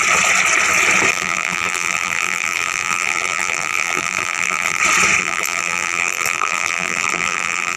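Steady hiss with a few faint clicks from a pot of lauki chana dal curry simmering on a lit gas burner.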